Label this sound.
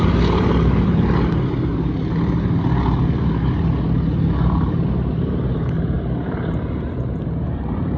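airplane engine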